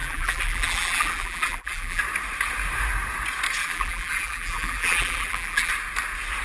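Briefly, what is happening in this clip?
Ice hockey skate blades scraping and carving on rink ice, heard through a GoPro with a low wind rumble on its microphone.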